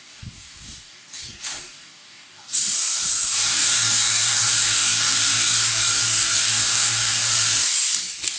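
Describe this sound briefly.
Industrial sewing machine with an automatic collar top-stitch attachment running in three bursts.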